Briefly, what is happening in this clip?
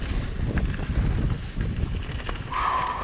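Wind buffeting an action camera's microphone while a Marin Alpine Trail Carbon 2 mountain bike runs fast downhill over a loose dirt trail, its tyres rumbling on the dirt and the bike knocking and rattling over bumps.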